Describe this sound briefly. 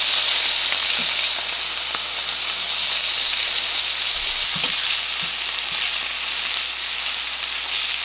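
Marinated chicken breasts frying in hot olive oil in a nonstick pan: a steady sizzling hiss, with now and then a light tap of a wooden spatula against the pan.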